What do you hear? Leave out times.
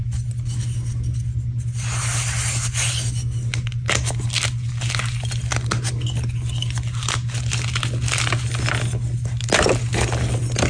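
Hands crushing dry gym-chalk reforms, left to dry for months until very crunchy. Frequent sharp cracks and snaps come as the blocks break.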